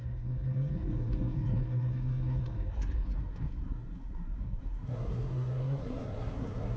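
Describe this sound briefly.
Car engine and road noise heard inside the cabin while driving, the engine note rising several times as the car accelerates.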